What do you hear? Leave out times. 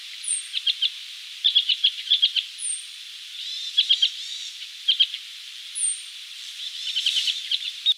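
Asian rosy finches calling in short bursts of rapid notes.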